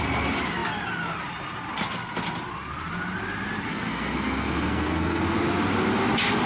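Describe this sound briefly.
Peterbilt 320 garbage truck with an Amrep automated side-loader body working: the engine revs up and down several times with a rising and falling whine as the hydraulic arm cycles.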